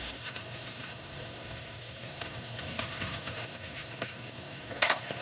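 Batter-coated eggplant slices sizzling as they shallow-fry in oil in a nonstick pan, with a few light clicks as a wooden skewer moves and lifts them.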